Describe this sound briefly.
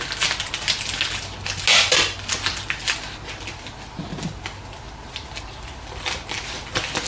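Roll of packing tape being pulled out and pressed down onto woven plastic feed-bag sheets.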